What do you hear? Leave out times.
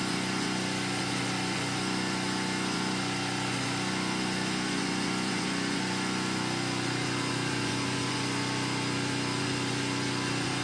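Bajaj Pulsar NS200's single-cylinder engine idling.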